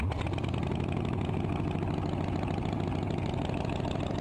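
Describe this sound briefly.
Harley-Davidson Shovelhead V-twin motorcycle engine running.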